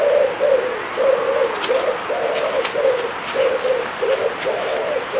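A pigeon cooing: a quick run of short, low notes, about two a second.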